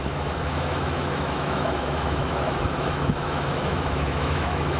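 Outboard motor running steadily at slow trolling speed, a low even drone under the hiss of wind and water rushing past the hull.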